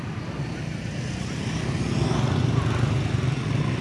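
Low engine rumble of a passing motor vehicle, growing louder about two seconds in.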